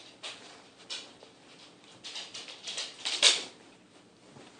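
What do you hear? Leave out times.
Irregular rustling and scuffling of a fabric catnip blanket as a cat grabs, kicks and rolls on it against a sofa cushion.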